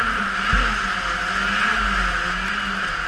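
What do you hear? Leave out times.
Snowmobile engine running under load through deep snow, its pitch rising and falling again and again as the throttle is worked. A few short low thumps stand out.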